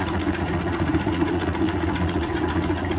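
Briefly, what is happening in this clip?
Scratch-built gamma-type Stirling engine with a CPU-cooler heat sink running steadily on its methylated-spirits burner, a fast, even mechanical clatter from its pistons and linkage.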